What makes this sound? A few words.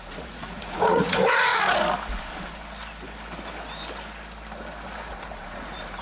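elephant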